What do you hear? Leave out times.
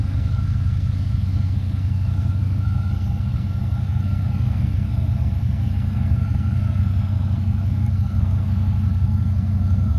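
LS2 V8 crate engine in a 1967 Camaro idling steadily.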